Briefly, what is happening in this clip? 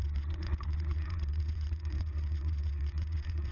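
Wind buffeting and trail vibration on a handlebar-mounted GoPro on a mountain bike going downhill: a steady low rumble.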